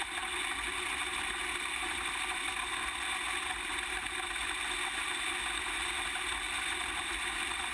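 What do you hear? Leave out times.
Onboard sound of an open-wheel dirt-track race car's engine, heard loud through the car-mounted camera.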